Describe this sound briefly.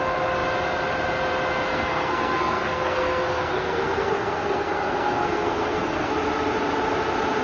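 EP2K passenger diesel locomotive pulling away with its train.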